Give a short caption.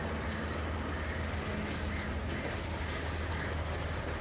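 A diesel passenger train passing close by, its diesel engine droning and its wheels running on the rails.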